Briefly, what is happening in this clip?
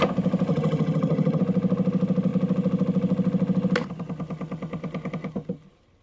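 Small electric motor of a modified Miele W1 toy washing machine running with a steady hum as it turns the drum.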